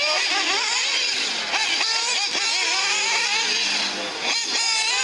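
High-pitched nitro engines of radio-controlled racing buggies revving up and down as they race, with the pitch rising and falling and overlapping.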